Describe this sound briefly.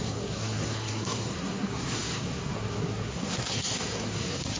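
Steady low hum of shop background noise.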